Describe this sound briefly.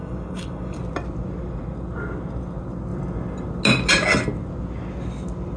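Ceramic dishes clinking.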